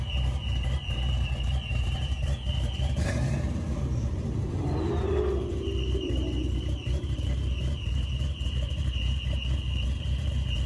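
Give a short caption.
Black SN95 Ford Mustang GT's V8 idling loudly through its exhaust.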